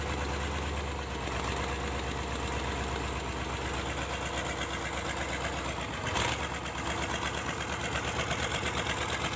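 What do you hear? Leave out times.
YaMZ-238 V8 diesel engine, out of its vehicle, idling with a dense, even beat of firing pulses.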